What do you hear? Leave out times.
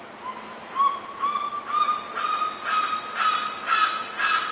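Bearded vultures calling while mating.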